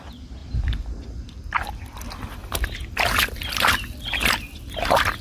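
Wet mud and water being worked by hand in a dig for clams: about half a dozen short sloshing, squelching strokes, the loudest about three and a half seconds in.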